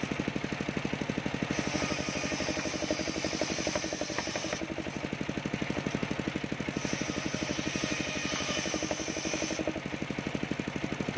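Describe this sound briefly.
Large circular sawmill blade ripping waru (sea hibiscus) wood planks into battens, with its machine running steadily throughout.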